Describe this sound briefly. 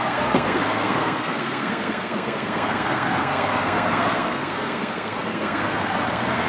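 Diesel engines of a crawler tractor and a wheeled tractor running hard under load as the crawler tows the mired tractor out of the mud.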